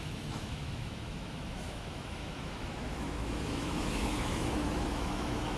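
Berlian Jaya coach bus driving past, its engine and tyre noise swelling to its loudest about four to five seconds in as it passes closest, over steady road traffic.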